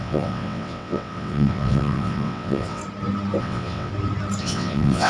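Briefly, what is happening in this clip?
A person gulping an iced drink from a glass, with small soft swallowing and liquid sounds and ice clinking against the glass.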